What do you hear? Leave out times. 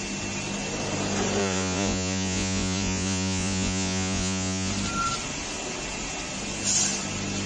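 Spiral bevel gear cutting machine running while its cutter head cuts the teeth of a steel bevel gear: a steady mechanical hum with a hiss of cutting noise.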